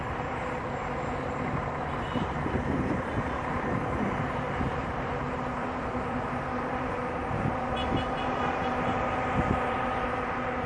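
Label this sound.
road traffic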